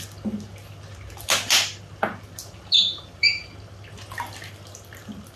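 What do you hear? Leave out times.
AquaClear 30 hang-on-back aquarium filter just switched on: its motor gives a low steady hum while water drips and plinks irregularly, the filter not yet primed and slow to draw water.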